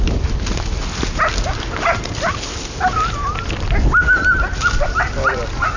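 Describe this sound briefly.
Ibizan hounds (podencos ibicencos) yelping and barking repeatedly in short high calls, a few drawn out into a held whine, as they give tongue while hunting game through the scrub.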